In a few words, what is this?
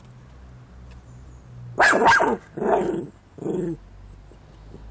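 dog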